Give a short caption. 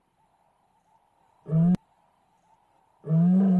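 Male lion roaring: a brief call.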